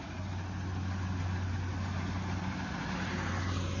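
Rice combine harvester's engine running steadily, a low even drone over a broad mechanical noise, growing a little louder about a second in.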